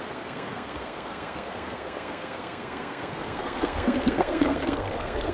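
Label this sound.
river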